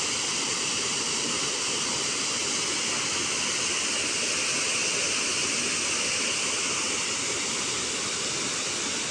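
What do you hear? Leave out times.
Waterfall plunging down a rock face into a pool: a steady, unbroken rush of falling water.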